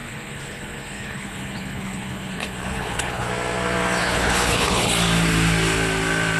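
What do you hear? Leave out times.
Motor vehicles driving past on a road.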